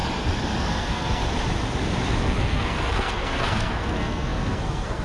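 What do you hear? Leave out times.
Rough surf washing and breaking around a wading angler, with wind buffeting the microphone in a steady low rumble.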